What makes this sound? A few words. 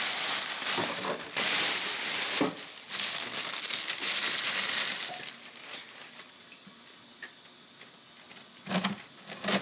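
plastic sheeting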